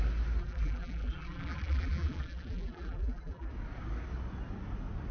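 Road traffic noise: a deep steady rumble of passing cars and a city bus, with tyre hiss that swells about one and a half seconds in and then eases.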